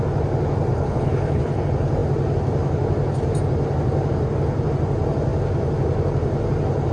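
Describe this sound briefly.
B-17G Flying Fortress's Wright R-1820 Cyclone radial engines running steadily at low power while the bomber taxis, heard from inside the aircraft as a loud, even drone.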